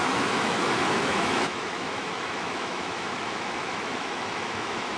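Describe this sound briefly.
Steady rushing of a tall waterfall plunging down a cliff face.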